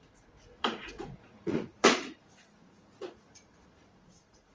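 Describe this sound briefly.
Plastic mop bucket and mop knocking and clattering as they are moved across a tiled floor: a few separate clacks.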